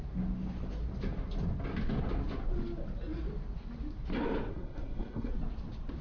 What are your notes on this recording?
inside a horse stable, the sound of eating and snorring horses, steps and kids on the cobble stone pavement, soundmap nrw - social ambiences and topographic field recordings